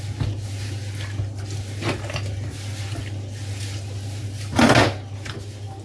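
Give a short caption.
Thuds and knocks of a raw whole chicken being handled and turned over on a wooden cutting board while it is rubbed with a cut lemon.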